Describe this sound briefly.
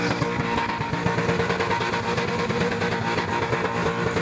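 Holden Commodore ute's GM LS V8 held at high revs during a burnout, the revs dipping briefly and climbing back a few times, with the rear tyres spinning against the pavement.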